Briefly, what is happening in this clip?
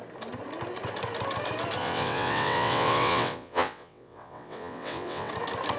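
Electric domestic sewing machine stitching through fabric.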